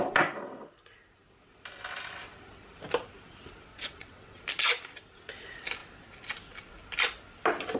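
Sharp metallic clicks and clinks of jig hooks and a metal jig-head casting mould being handled and set down on a workbench, with a short rasp of paper masking tape being pulled from its roll about one and a half seconds in.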